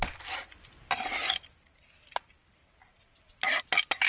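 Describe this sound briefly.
Meat cleaver chopping raw chicken into pieces on a wooden chopping block: sharp, irregular knocks of the blade striking the wood.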